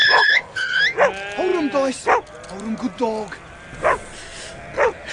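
Sheep bleating on a film soundtrack: two short, high calls rising at the end, then several overlapping bleats, with a few sharp clicks later on.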